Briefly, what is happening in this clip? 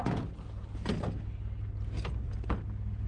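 The metal tube frame of a folding camp chair clanks and rattles a few times as it is handled and loaded onto a pickup truck, over a steady low rumble.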